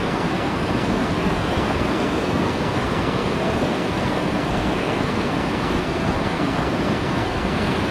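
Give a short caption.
Loud, steady rush of fast water churning over rocks.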